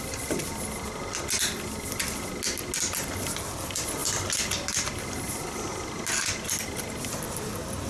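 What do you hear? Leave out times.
Small open-ended spanner clicking and ratcheting against the 8 mm bolt heads and metal housing of a hedge trimmer's cutter head as the bolts are undone: irregular sharp metallic clicks, some in quick clusters.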